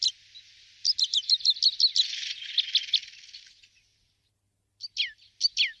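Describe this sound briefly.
Two-barred crossbills calling.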